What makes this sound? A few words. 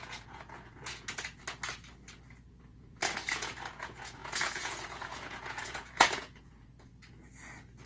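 cat toy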